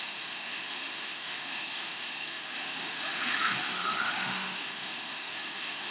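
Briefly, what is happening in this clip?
Coffee-Tech FZ-94 lab coffee roaster running steadily mid-roast, a constant mechanical hiss and hum.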